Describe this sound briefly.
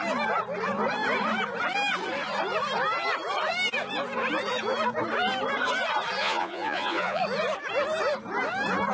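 A group of spotted hyenas calling at a carcass.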